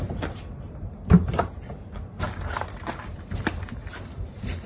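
A pull-out storage drawer in a camper van's rear bed unit slid shut on its runners, closing with one heavy thump about one and a half seconds in, followed by lighter knocks and clicks.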